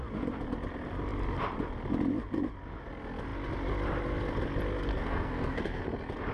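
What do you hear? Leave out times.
2017 Yamaha YZ250 two-stroke single-cylinder engine revving up and down repeatedly on tight, rough forest single track, with clatter and scraping from the bike over the bumps.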